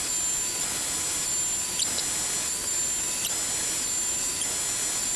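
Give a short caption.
A milling machine's 10 mm end mill cutting along the side of a small metal block, the spindle running steadily with a dense, many-toned machining noise.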